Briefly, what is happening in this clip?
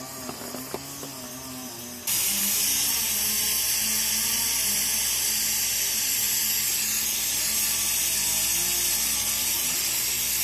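Gas soldering torch flame hissing loudly, turned up strong against the wind while heating copper pipe for tin soldering.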